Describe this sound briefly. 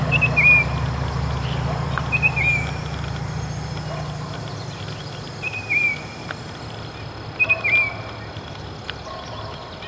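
Tufted titmouse calling.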